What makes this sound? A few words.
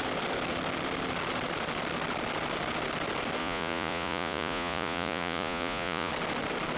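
quadcopter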